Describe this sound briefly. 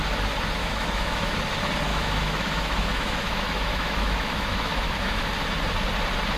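Onions, green chillies and ginger-garlic paste sizzling steadily in hot oil in a large aluminium pot, frying until the paste's raw smell is gone. A steady low hum runs underneath.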